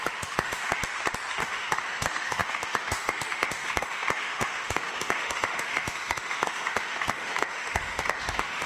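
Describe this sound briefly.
Audience applauding steadily, a dense, even clapping that holds through the whole stretch.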